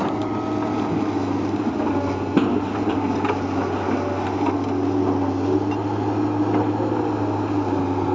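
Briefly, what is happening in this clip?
Komatsu PC220 hydraulic excavator running under load, a steady diesel engine and hydraulic hum, with scattered sharp knocks as the bucket digs into brush and soil.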